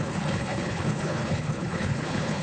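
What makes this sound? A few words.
ocean waves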